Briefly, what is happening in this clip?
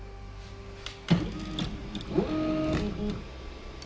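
Anet A8 3D printer's stepper motors moving the print head. They whine.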